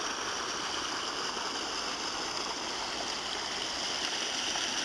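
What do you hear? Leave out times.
Steady rush of running water from a stream.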